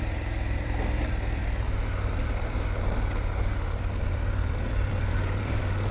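BMW F850GS's parallel-twin engine running at a steady low drone while the motorcycle rides a dirt track, with a constant rushing noise over it.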